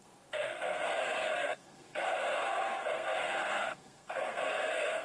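Large crowd of demonstrators chanting in unison, phrase after phrase of one to two seconds each, with short breaks between the phrases.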